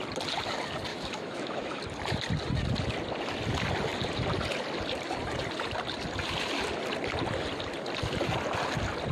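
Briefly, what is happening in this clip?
Water splashing and lapping against a small outrigger canoe as it is paddled by hand, the wooden paddle dipping and pulling through the water.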